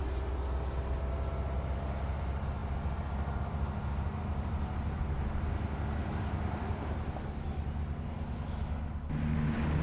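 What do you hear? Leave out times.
Diesel semi-truck engines running as heavy trucks pull past at low speed, one after another, with a steady low drone.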